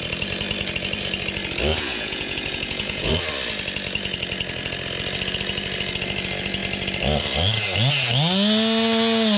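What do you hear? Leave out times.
Stihl two-stroke chainsaw bucking a log at full throttle.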